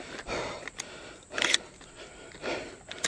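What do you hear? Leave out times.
AR-15 carbine shots with a ringing echo among the trees.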